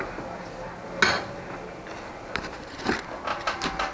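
Clattering clicks and knocks of hard wood and metal being handled: one sharp click about a second in, then a quick run of knocks near the end.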